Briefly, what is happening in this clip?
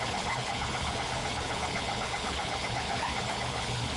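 Stepper motors of a Printrbot converted to a Hypercube CoreXY 3D printer, chirping and whirring as the print head darts back and forth at high speed with its feed rate raised to 250%. It is a fast rhythm of short motor tones.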